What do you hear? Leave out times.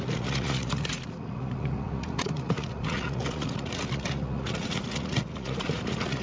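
Plastic-wrapped frozen beef patties crinkling and clicking as a hand rummages through them and pulls them from their box, over a steady low hum.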